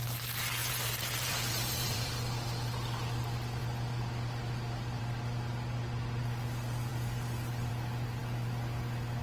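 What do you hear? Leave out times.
Pork neck bones sizzling as they brown in a hot stainless steel pan, stirred with a spatula that clicks and scrapes against the metal.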